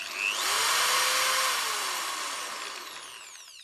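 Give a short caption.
Mac Allister 600 W corded hammer drill run unloaded at full speed.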